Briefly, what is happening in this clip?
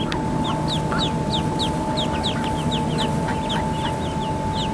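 Mallard ducklings peeping.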